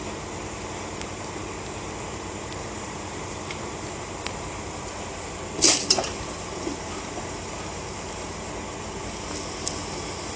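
Heavy-haul truck's diesel engine idling steadily, with two sharp knocks about five and a half seconds in and a lighter knock near the end.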